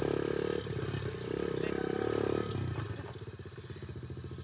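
125cc dirt bike's single-cylinder engine running under throttle, then dropping back to a quieter, even putter about three seconds in.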